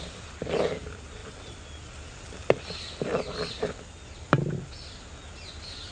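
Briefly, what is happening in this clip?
A spatula stirring, scraping and knocking against a clay cooking pot.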